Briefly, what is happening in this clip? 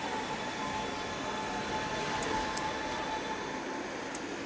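Electric air blower running steadily, a constant rushing hum with a faint steady whine, as used to inflate water-walking balls.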